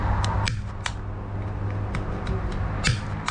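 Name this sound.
spark igniter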